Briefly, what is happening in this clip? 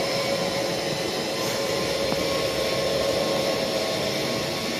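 00 gauge model trains running on a layout: a steady whirring hum with a faint whine from the electric motors and wheels on the track.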